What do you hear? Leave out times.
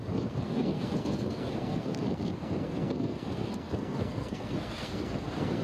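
Wind buffeting the microphone on the deck of a schooner under sail, a loud, steady rushing rumble.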